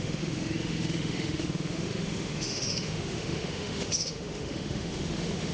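Street traffic: motorcycle and other vehicle engines running steadily, with two short high-pitched squeaks about two and a half and four seconds in.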